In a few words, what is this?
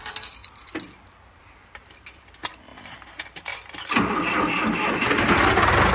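loader engine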